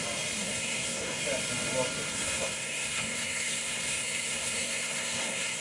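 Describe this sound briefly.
LMS Black Five 4-6-0 steam locomotive standing at a platform, steam hissing steadily from the engine.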